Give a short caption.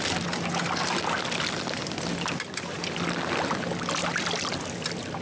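A double-bladed kayak paddle dipping and pulling through calm water, alternating sides.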